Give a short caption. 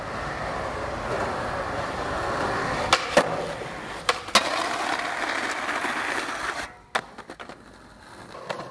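Skateboard wheels rolling over concrete and pavement in several separate runs, broken by sharp pops and clacks of the board as tricks are popped and landed.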